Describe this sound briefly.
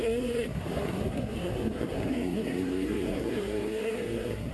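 Dirt bike engine under hard acceleration, revving up through the gears: the pitch climbs, drops at each shift and climbs again.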